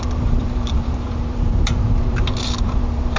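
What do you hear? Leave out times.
Hand ratchet wrench clicking in quick runs, over and over, as bolts are loosened, with a steady low hum underneath.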